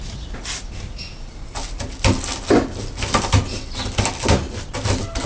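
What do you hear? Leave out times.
Walnut kernels in a plastic bag being crushed under a wooden rolling pin on a wooden board.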